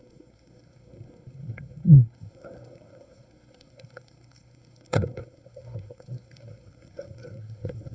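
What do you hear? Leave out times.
Underwater sound picked up through a diving camera on a reef at night: a muffled watery background full of scattered small clicks and crackles.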